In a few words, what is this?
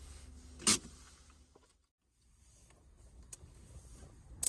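van engine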